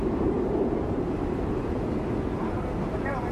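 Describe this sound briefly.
Steady outdoor street noise with a low rumble.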